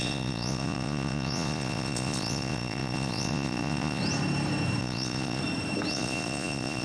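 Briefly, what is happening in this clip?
Outdoor ambience of insects: a steady high drone.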